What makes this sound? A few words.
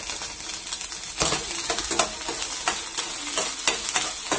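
frying food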